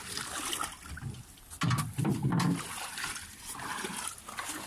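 Shallow water sloshing and trickling at the edge of a pebble shore, with a louder burst of noise about two seconds in.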